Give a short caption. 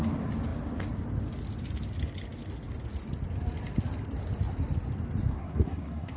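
Outdoor street background noise: a steady low rumble with a few faint clicks and knocks.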